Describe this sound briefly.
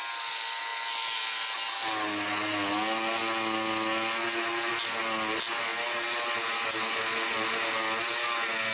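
Milwaukee oscillating multi-tool with a scraper blade running, scraping old foam weatherstripping and glue off an RV door frame.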